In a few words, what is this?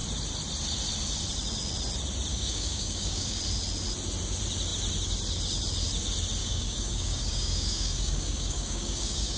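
insects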